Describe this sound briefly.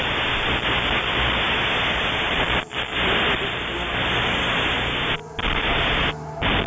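Loud, steady static hiss from the FPV video link's audio channel as recorded by the DVR, broken by brief sudden dropouts several times.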